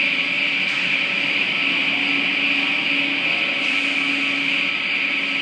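Electric rail transfer cart running along its rails: a steady mechanical whir with a low hum from the drive motor and gearing, and the wheels rolling on the track.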